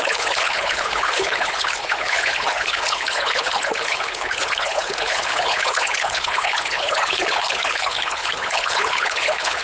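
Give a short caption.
Water spilling from an inflow spout into a koi pond: a steady, unbroken trickling and splashing.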